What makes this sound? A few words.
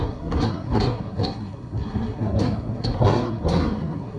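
tram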